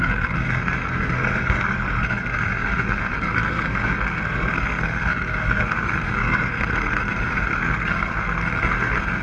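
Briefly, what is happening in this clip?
Snowmobile engine running steadily at cruising speed while the sled travels across snow, heard close up from on the machine.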